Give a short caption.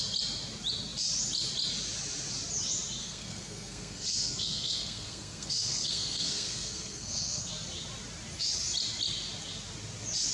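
Small birds chirping in quick clusters of short high notes, repeated throughout.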